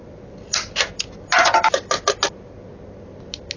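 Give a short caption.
Plastic candy-kit packaging crinkling and tearing open.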